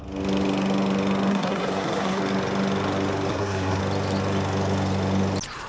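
Walk-behind petrol lawn mower engine running steadily while mowing grass, cutting off shortly before the end.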